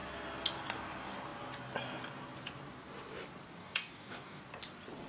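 Eating sounds close to the microphone: ramen broth sipped from a wooden spoon and chewed, punctuated by several sharp clicks, the loudest about three and a half seconds in.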